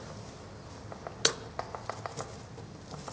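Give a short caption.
Three-week-old umbrella cockatoo chicks in a nest box, giving a few short, raspy calls amid scattered clicks, taps and scratching as they shift about in the wood-shaving bedding.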